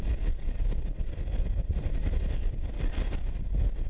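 Steady low rumble of a container freight train's wagons rolling across a steel trestle viaduct, mixed with wind buffeting the microphone.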